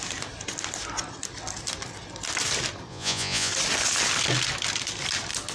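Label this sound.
plastic bag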